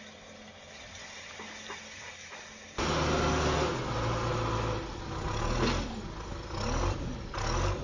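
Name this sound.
backhoe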